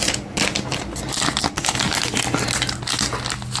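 Packaging of a mailed package crinkling and tearing as it is opened, in irregular bursts of crackles.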